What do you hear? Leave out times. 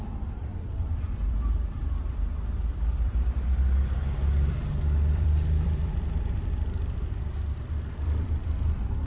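Cabin noise of a Wrightbus Eclipse Gemini Volvo B5LH hybrid double-decker bus on the move.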